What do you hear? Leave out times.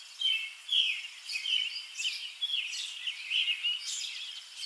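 Birds chirping.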